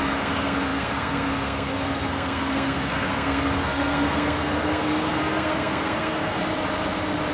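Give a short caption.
A state-transport bus's diesel engine running steadily under way, heard from inside the driver's cab.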